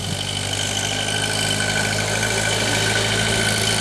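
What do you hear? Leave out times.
International Harvester 2444 tractor engine running steadily, getting gradually louder as the tractor comes closer.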